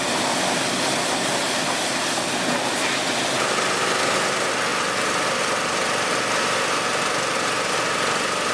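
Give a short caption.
Small gasoline engines of portable pressure washers running steadily, mixed with the hiss of high-pressure water jets spraying the truck.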